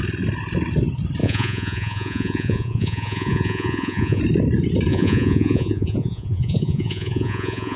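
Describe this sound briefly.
TrailMaster MB200 mini bike's small single-cylinder engine running, rising and falling in level, with repeated knocks and clatter as the bike rides over rough grass.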